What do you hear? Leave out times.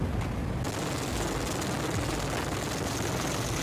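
V-22 Osprey tiltrotor running, its twin turboshaft engines and big proprotors making a steady rotor and engine noise.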